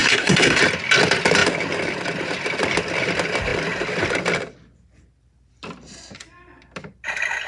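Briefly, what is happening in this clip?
Toy washing machine running, its small motor whining steadily while wooden Jenga blocks rattle and knock in the turning drum, with two spells of heavy clattering.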